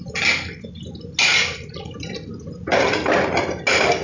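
Metal pressure-cooker lid being fitted onto the cooker: two short scraping sounds, then a run of metallic clattering from about three seconds in as the lid is worked into place.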